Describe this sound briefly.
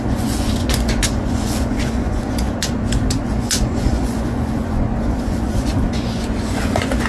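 Cardstock being pressed down and handled by hand on a tabletop: scattered light clicks and paper rustles, over a steady low room hum.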